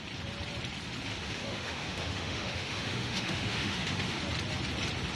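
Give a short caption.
Heavy rain mixed with hail falling on a yard and patio: a steady hiss with fine pattering impacts.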